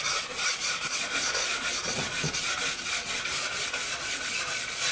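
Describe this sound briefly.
Continuous rasping and rubbing of a tool working a hardwood board, with a few short breaks.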